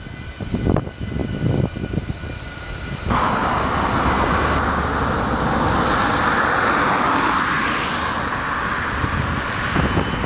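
Boeing 737-800 jet engines whining steadily after landing, with gusty low buffeting. About three seconds in, the sound changes abruptly to the loud, steady roar of a Boeing 737-200's low-bypass Pratt & Whitney JT8D engines on final approach.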